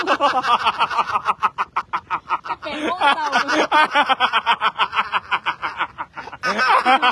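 A woman laughing hard in a long, fast run of ha-ha's, breaking off briefly about five and a half seconds in and then laughing again.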